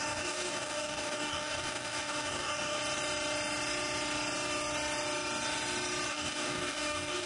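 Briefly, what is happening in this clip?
Vertical hydraulic baler's electric motor and hydraulic pump running with a steady drone.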